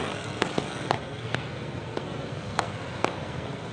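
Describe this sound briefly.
A pack of race cars and pickups towing boats round a wet track, many engines running at once.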